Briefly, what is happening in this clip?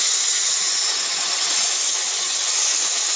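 Handheld power tool running steadily as it cuts through a skateboard deck: one loud, even, hissing whine with no pauses.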